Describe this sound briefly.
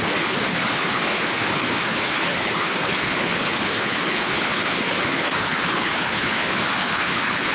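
Stream water rushing steadily, an even, unbroken noise.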